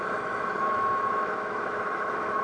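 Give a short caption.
Metal lathe running steadily with a constant whine from its motor and gearing while turning a plastic disc.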